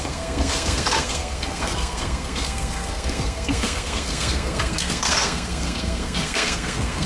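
Soft, wet clicks and taps of wooden chopsticks picking through noodles in broth in a ceramic bowl, with a few sharper clicks about a second in and twice past the middle, over a low steady hum.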